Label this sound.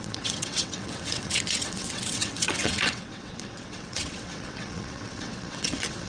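chocolate wrapper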